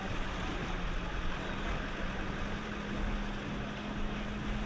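Motorboat engine idling at low speed: a steady low hum that rises slightly in pitch about two seconds in and then holds.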